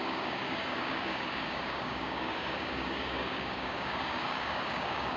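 Lockheed C-130H-30 Hercules taxiing, its four Allison T56 turboprop engines running at low power: a steady propeller drone with turbine noise above it.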